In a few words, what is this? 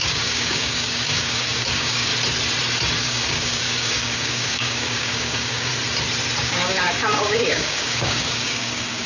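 stir fry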